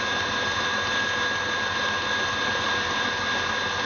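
KitchenAid stand mixer running at high speed, its wire whisk beating thickening marshmallow mixture in the stainless steel bowl. A steady motor whine with a constant high tone, unchanging throughout.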